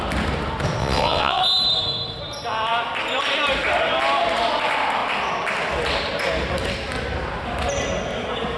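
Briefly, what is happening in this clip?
Live basketball game in a large sports hall: the ball bouncing on the court and players' voices calling out, with the echo of the hall.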